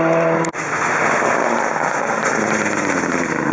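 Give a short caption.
Rally car engines at full throttle on a closed road stage. One car accelerates through the gears.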